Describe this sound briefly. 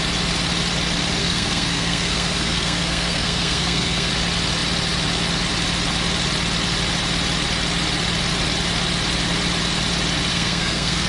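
P-51 Mustang's V-12 piston engine running steadily at cruise, heard from inside the cockpit as a constant drone under a loud rush of wind noise.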